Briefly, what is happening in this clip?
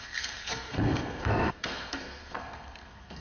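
Hands pulling protective plastic film and tape off a new car's door handle and door edge: scattered taps and clicks.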